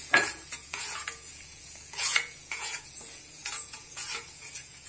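A spoon stirring and scraping thick green gram dal gravy in a stainless steel kadai, with clinks of metal on the pan every second or so over a faint sizzle.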